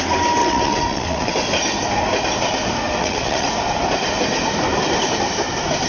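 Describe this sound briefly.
A long freight train of covered wagons passes at speed close alongside on the adjacent track, its wheels running steadily over the rails.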